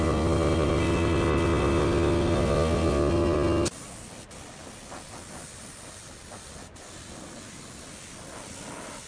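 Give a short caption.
Gravity-feed spray gun hissing steadily as it sprays finish onto a wooden tabletop.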